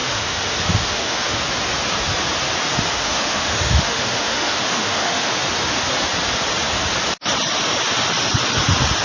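Steady rushing of water from Munising Falls. The sound drops out for an instant about seven seconds in.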